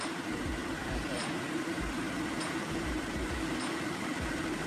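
Steady road and engine rumble inside a moving Toyota Fortuner's cabin, with irregular low thumps of air buffeting the microphone and faint ticks about once a second.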